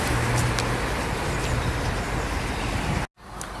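Steady outdoor background noise with no distinct event, broken off abruptly by an edit a little over three seconds in, followed by a quieter stretch.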